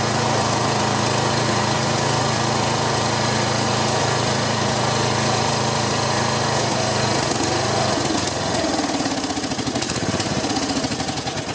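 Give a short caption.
Snapper SR1230 rear-engine rider's Briggs & Stratton engine being started. It turns over in a few sharp strokes, catches and runs steadily.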